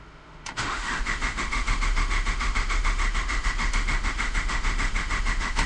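Starter motor cranking a Ford 3.5 EcoBoost twin-turbo V6 that does not fire, because its fuel pump fuse is pulled, to push oil through the freshly rebuilt engine. It kicks in about half a second in and turns over in fast, even pulses for about five seconds, cranking a little weakly on a battery that is running down.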